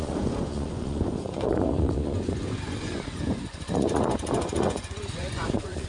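Wind rushing over the microphone of a moving motorbike, with the bike's low engine rumble underneath. Short louder bursts come about one and a half seconds in and again about three and a half to four and a half seconds in.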